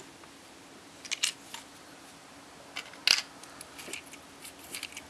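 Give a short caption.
Light clicks and taps of small flashlight parts being handled and fitted together: the head, reflector and lens ring of a Maglite AA flashlight.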